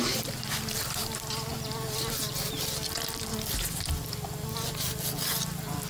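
A steady insect buzz, with a few faint knocks as a knife scores a raw chicken and the bird is turned on a wooden chopping block.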